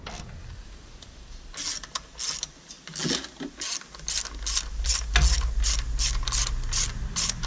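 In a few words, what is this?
ratchet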